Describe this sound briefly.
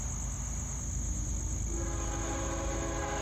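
Freight locomotive's air horn.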